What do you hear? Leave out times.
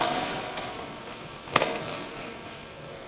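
Badminton rackets striking a shuttlecock in a rally.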